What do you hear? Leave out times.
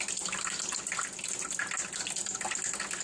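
Kitchen faucet turned on and left running, a thin stream splattering steadily into a stainless steel sink of dishes.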